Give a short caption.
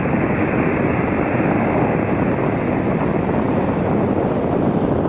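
Steady hiss of an ICOM IC-705 transceiver's receiver on the 20 m band: empty band noise with no station coming through, cut off sharply at the top like a single-sideband voice channel.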